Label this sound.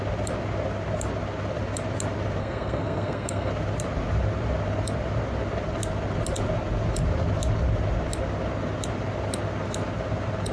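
computer mouse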